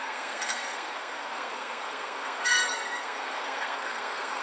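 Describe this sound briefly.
Tow truck hauling an airliner on a tow bar.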